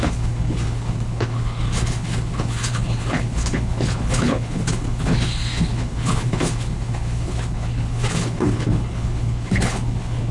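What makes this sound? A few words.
handling noise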